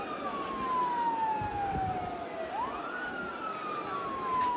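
A vehicle siren wailing. Its pitch slides slowly down for about three seconds, jumps quickly back up about halfway through, then slides down again, over the steady din of a large crowd.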